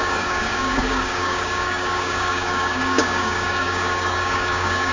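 Steady electrical hum and hiss, with a soft low thump about a second in and a single sharp click a little after three seconds.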